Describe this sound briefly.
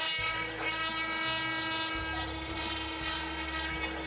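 CNC router spindle, driven by a VFD, running with a steady whine while the bit carves pine. Underneath it a lower hum of the axis drive motors changes in steps as the gantry moves back and forth.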